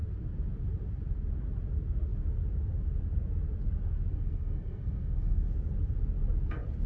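Steady low rumble of a Seine tour boat's engine heard from on board, with a brief higher-pitched sound near the end.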